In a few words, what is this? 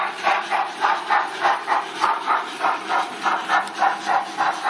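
model train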